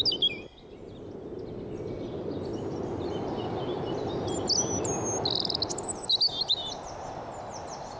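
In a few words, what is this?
birds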